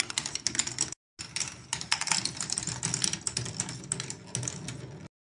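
K'nex ball machine running: plastic balls rolling and knocking along plastic tracks and lift parts, a dense, uneven clatter of many small clicks. It cuts out briefly about a second in and stops abruptly near the end.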